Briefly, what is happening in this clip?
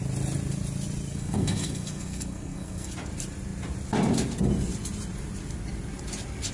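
Hydraulically pressed concrete blocks knocking as they are handled and set down on a truck's steel bed, about six sharp knocks at irregular intervals.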